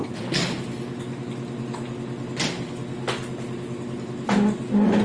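Kitchen and table clatter: a few sharp clicks and knocks of dishes and utensils over a steady hum, with a louder, longer clatter near the end.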